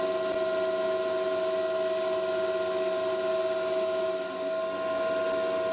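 Rover K CNC router machinery running with a steady hum made of several held tones over a hiss. It comes as the bamboo butcher-block countertop is set on the machine's bed for the sink cut-out.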